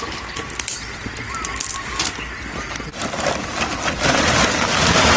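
A few sharp knocks, then from about four seconds in a rustling crackle that grows louder: a cow leg wrapped in a plastic sack being handled and lowered into an earth pit over dry sticks.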